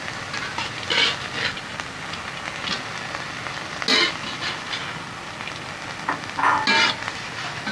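A metal spatula stirring and scraping a pile of crickets around a wide aluminium wok: scattered scrapes and rattles of the insects against the metal, the sharpest about three and a half and six and a half seconds in.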